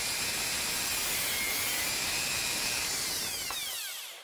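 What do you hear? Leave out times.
Rotary tool with a cut-off wheel grinding into the brass head of a Winchester 12-gauge shotgun shell, a steady high-pitched grinding whine.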